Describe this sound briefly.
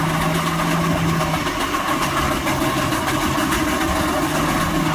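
George White steam engine driving a belt-fed Waterous sawmill: a steady mechanical running sound with a low hum that dips in pitch and recovers several times.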